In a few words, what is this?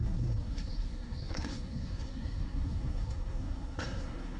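footsteps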